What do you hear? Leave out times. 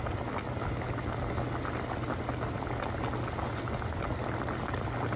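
Beef shank broth at a rolling boil in a pot: a steady bubbling full of small pops, with a low steady hum underneath.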